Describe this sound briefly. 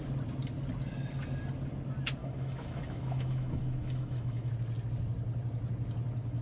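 Steady low drone of a motorboat engine, with scattered small clicks and taps over it.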